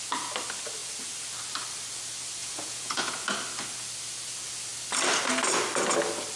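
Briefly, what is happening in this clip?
Scattered light clicks and rattles of plastic wiring-harness connectors and clips being handled on a pickup's dash frame.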